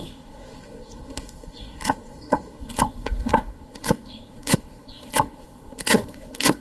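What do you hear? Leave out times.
Large kitchen knife chopping green onions on a wooden cutting board: a run of sharp, irregular knocks that grow quicker and denser.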